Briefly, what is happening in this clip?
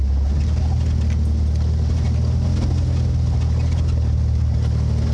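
The 4x4's engine runs low and steady as the truck crawls through an icy, flooded creek.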